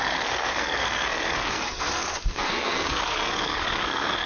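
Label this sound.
hedge trimmer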